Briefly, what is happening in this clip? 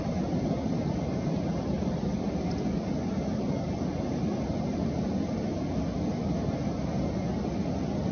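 Steady low rumble with no distinct calls or knocks.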